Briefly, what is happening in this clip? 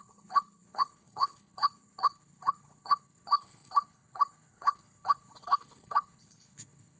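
White-breasted waterhen (ruak-ruak) calling.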